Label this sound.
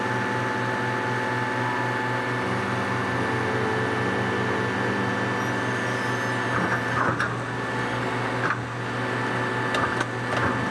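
tractor engine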